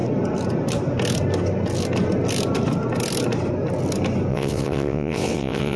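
A 3/8"-16 tap being turned by hand into a steel door frame with a ratcheting refrigeration service wrench, the ratchet clicking in short, irregular strokes. The threads are being cut dry, without lubricant.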